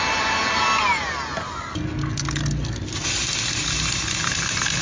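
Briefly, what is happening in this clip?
Handheld heat gun running.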